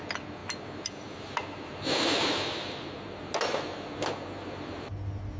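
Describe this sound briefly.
Metal gearbox parts clinking as they are handled.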